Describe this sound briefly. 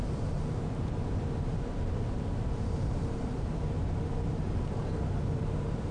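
Steady low hum and hiss of room background noise, with a few faint clicks of laptop keys being typed.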